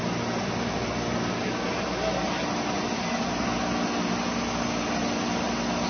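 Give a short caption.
Gantry CNC router running as it mills: a steady whirring hiss with faint constant hums from the spindle and machine.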